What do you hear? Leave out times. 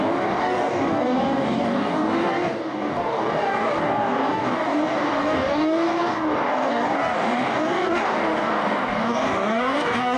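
Two drift cars in a tandem run: high-revving engines rising and falling in pitch again and again as the drivers work the throttle, over the steady hiss and squeal of tyres sliding sideways.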